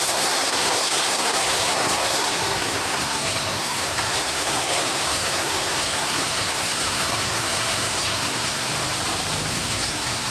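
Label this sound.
running water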